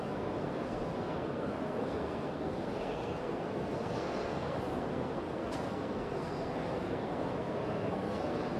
Zürich, UNI, Schweiz - Lichthof, Mensa
Ich stehe im Treppenhaus, oberhalb des Lichthofes.